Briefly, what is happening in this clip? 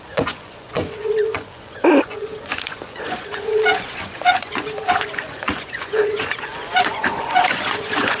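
A few sharp wooden knocks and cracks as a man stamps and bounces on a burnt, fallen tree trunk.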